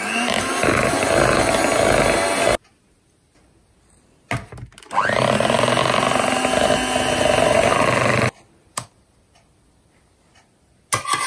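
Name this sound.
hand mixer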